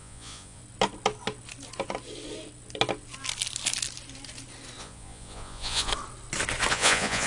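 Paper and cardboard packaging rustling and crinkling as the box contents are handled, with scattered light clicks and taps; the rustling gets denser near the end.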